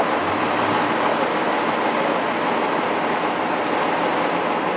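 Steady noise of city street traffic, with buses and other vehicles going by.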